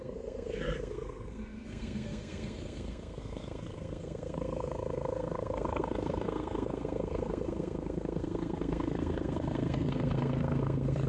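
Medevac helicopter with a fast rotor chop and engine whine, growing steadily louder as it approaches.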